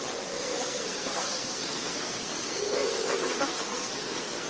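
Blowflies buzzing around carrion, a steady faint drone that swells briefly about two and a half seconds in.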